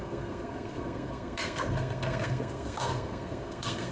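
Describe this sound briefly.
Crab and coconut-milk sauce simmering in an aluminium pot, with a steady bubbling, while a spatula stirs through the crabs and scrapes and knocks against the pot several times.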